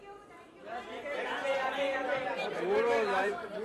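Several people talking loudly over one another, louder from about a second in.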